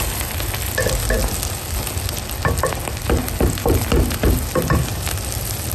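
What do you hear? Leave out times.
Egg, spinach and dried shrimp omelette sizzling in a frying pan while a wooden spatula stirs and turns it, with scattered knocks and scrapes of the spatula against the pan.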